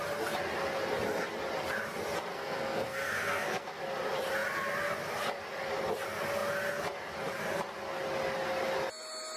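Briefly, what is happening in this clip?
Household vacuum cleaners running steadily as their nozzles are run over cats' fur, each with a steady motor whine.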